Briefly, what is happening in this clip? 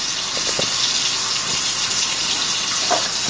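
Steady sizzling hiss of chicken braising in a pan on the stove, with a few faint gulps of juice being swallowed close to a chest-clipped microphone.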